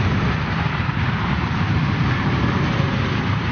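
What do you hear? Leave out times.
Dense autobahn traffic: a steady, loud rush of tyres and engines from many vehicles passing at speed.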